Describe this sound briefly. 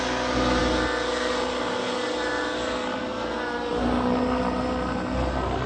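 Two radio-controlled nitro helicopters, a Gaui NX7 and an Align T-Rex 700 Nitro, flying together: glow engines and rotor blades running with a steady whine whose pitch rises and falls now and then as they manoeuvre.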